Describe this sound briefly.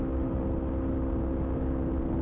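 Aprilia RSV4 RF's V4 engine through a de-catted SC Project CRT exhaust, running under steady throttle at nearly constant revs while the bike cruises at highway speed. A heavy low wind rush runs beneath the exhaust note.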